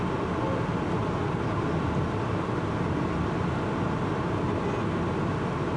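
Steady city street traffic noise from cars passing and idling.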